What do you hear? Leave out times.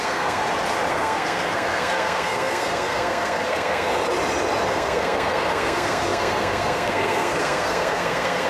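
Intermodal freight train of double-stack well cars rolling past close by: steady rumble and rattle of steel wheels on the rails.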